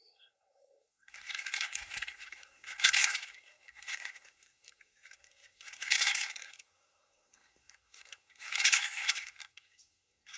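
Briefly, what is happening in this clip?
A coconut-shell wind chime clattering, its hollow shells knocking together in about six bursts of clacks with short pauses between.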